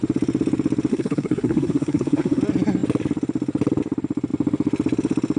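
Small quad ATV engine running steadily at low revs, a rapid, even pulse with no revving.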